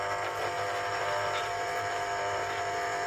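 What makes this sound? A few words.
citrus juicer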